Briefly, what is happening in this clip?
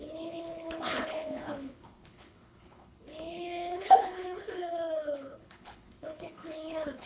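A child's voice making two long, wavering drawn-out vocal sounds, not words.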